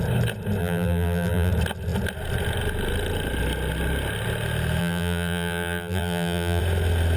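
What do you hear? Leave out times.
BMW R 1150 GS boxer twin engine running while riding, its note rising and falling with the throttle, over steady wind and road rush.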